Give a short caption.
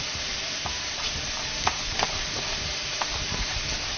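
Shrimp frying in olive oil in a pan: a steady sizzle with scattered pops and ticks. Along with it comes the scrape of a zucchini being pushed over a mandoline julienne slicer.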